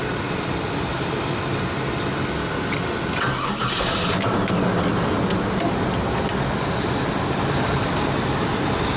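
1996 Buick Roadmaster wagon's 5.7-litre LT1 V8 starting about three and a half seconds in, with a brief rev flare that falls away to a steady idle, heard from inside the cabin.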